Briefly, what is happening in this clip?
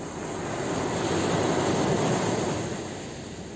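Small waves breaking on a fine shingle beach and washing back, the surf swelling and fading several times.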